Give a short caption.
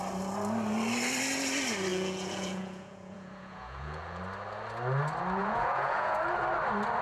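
Nissan R35 GT-R's twin-turbo V6 at race pace. It is first heard passing from the roadside.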